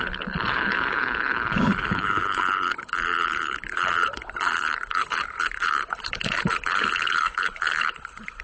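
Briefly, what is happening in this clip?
Underwater sound at a diver's camera.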